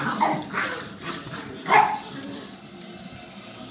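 Small dogs barking and yipping in rough play: a handful of short, sharp calls that fall in pitch, coming in the first two seconds, the loudest at about two seconds in.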